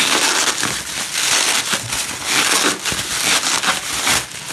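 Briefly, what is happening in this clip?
Plastic bubble wrap crinkling and rustling as hands turn over and pull at a thickly wrapped parcel, in several separate bursts.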